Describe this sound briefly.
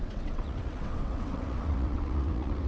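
City street traffic heard from an electric scooter riding along the road, with the microphone on the handlebars. A heavy low rumble comes and goes on the microphone throughout.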